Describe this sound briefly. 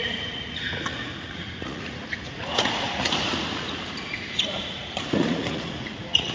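Badminton rally.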